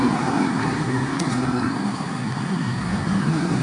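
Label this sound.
wood fire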